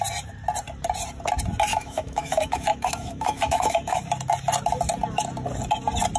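A metal spoon scraping and tapping inside a tin can to get out the last of the condensed milk: a quick, irregular run of metallic clicks and scrapes with a ringing tone.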